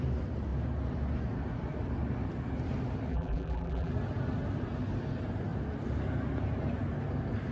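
Steady low rumble of a metro station's running escalators and machinery, with no distinct events.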